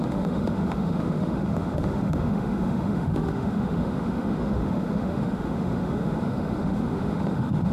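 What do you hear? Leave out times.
Cabin noise of a British Airways Airbus A380-841 taxiing after landing, heard from a seat over the wing: a steady low rumble of the Rolls-Royce Trent 900 engines at idle and the rolling undercarriage. A few brief knocks come through.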